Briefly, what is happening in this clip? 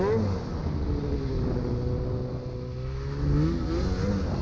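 Two-stroke mountain snowmobile engine being ridden through deep powder, its revs rising and falling over and over with the throttle.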